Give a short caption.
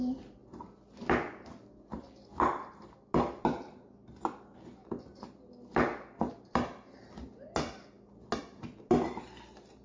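A metal spoon stirring coleslaw in a stainless steel mixing bowl: irregular clinks and scrapes as the spoon knocks against the bowl's side, several of them sharp, each ringing briefly.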